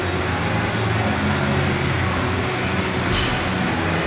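A loaded barbell's plates clinking once, sharply, about three seconds in during a ground-to-overhead rep, over a steady low hum.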